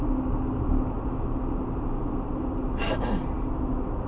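Steady road and tire noise inside a truck cabin at highway speed, with a steady hum from the big knobby tires. About three seconds in there is a brief sharp rattle-like noise, the kind of loose item shaking in the back that the driver keeps hearing.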